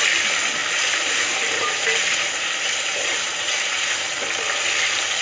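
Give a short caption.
Browned onions, green chillies and whole spices sizzling in hot oil in an aluminium pot while being stirred. A spoon knocks and scrapes against the pot now and then.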